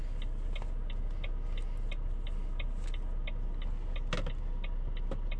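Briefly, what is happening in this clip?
Volvo FM4 truck's diesel engine running steadily under way, heard from the cab, with a light regular ticking over it and an occasional click.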